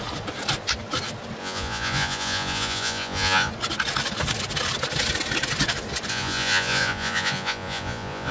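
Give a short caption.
Bristle paintbrush scraping and dabbing over a bare metal plate, pushing off paint that has softened and wrinkled under stripper, with a few sharp knocks.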